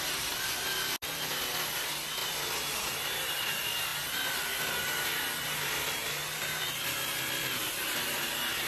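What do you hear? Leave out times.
Handheld electric drill with an abrasive disc grinding the rough edge of a solid lim (ironwood) slab: a steady motor whine over rasping wood noise.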